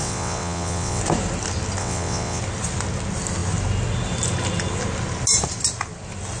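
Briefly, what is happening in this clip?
Rice flour dough being mixed by hand in a stainless steel bowl.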